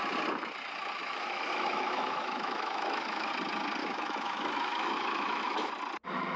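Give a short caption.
Remote-control model excavator at work, giving a steady, engine-like mechanical running sound.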